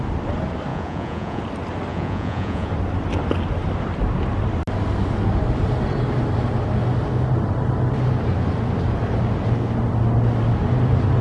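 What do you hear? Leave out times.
Motorboat engines running as boats pass, with wind on the microphone. First comes a bowrider.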